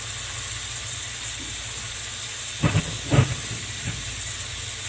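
Diced potatoes frying in oil in a skillet, giving a faint, steady sizzling hiss. Two short knocks come about three seconds in.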